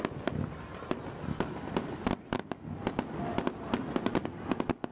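Aerial fireworks in the finale of a display: a rapid barrage of sharp bangs and cracks over a constant rumble, the reports coming thicker in the last couple of seconds.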